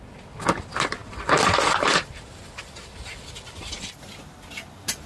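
Handling noise: two sharp clicks, then a brief crinkling rustle about two seconds in, followed by a few faint ticks.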